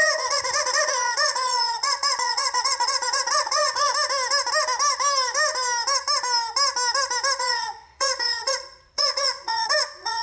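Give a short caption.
Yellow rubber screaming-chicken toy squeezed over and over, giving loud honking squawks in quick succession, in long runs broken by a few short pauses.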